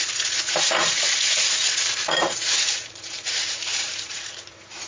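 Plastic bag crinkling and rustling as frozen chicken pieces are worked out of it onto a plate, with two short louder moments in the middle; the rustling dies away after about three seconds.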